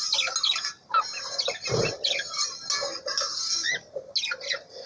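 Spoon stirring water in an enamel pot, clinking and scraping against the sides in short, irregular knocks, with birds chirping throughout.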